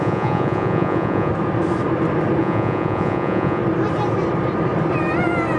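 Steady road and engine noise inside a car driving at highway speed, with a brief wavering high-pitched sound about four and a half seconds in.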